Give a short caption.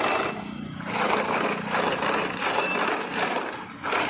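A galvanized metal canister is spun by hand in a wooden tub packed with ice blocks, churning its sugar-and-water mix to freeze it. Metal and ice grind and scrape in a continuous rough rasp, broken by a few abrupt cuts.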